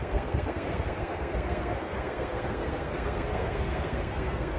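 Steady rumbling background noise, strongest in the low end, with no distinct tones or knocks.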